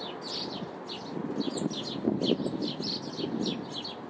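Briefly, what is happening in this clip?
Small birds chirping rapidly and without pause, a dense chorus of short high chirps, over a steady low hum of the city.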